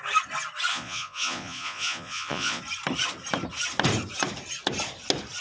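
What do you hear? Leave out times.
Rapid repeated rasping and scraping strokes on wood.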